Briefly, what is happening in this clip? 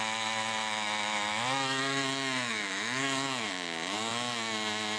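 Homelite XP 1100 G two-stroke chainsaw with a 25-inch bar and half-inch chipper chain running hard in a cut through a thick oak log.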